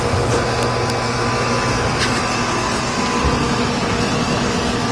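Steady low mechanical hum with a faint hiss, and a few faint ticks.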